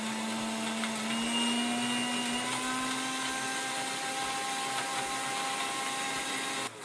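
Electric mixer grinder blending chocolate ice cream and milk into a milkshake. The motor whine rises quickly as it spins up, climbs a little more over the next few seconds, then holds steady until it is switched off near the end.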